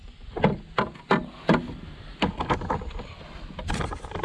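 A bass flopping on a plastic fish measuring board in a kayak while being held down: irregular knocks and thumps, several in quick succession.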